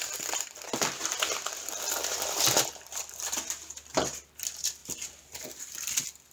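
Crinkling and rustling of a long diamond-painting sticker strip in its clear plastic cover, handled and shifted about on a table, with a few sharper clicks.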